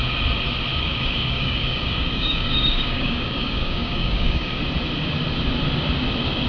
At the station platform, Train arrives and leaves